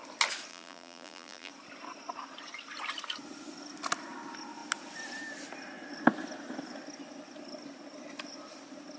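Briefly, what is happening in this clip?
A hand squelching and slapping through thick, wet masala paste in a plastic bucket.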